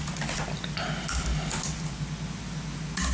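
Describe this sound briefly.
Typing on a computer keyboard: a few scattered keystrokes.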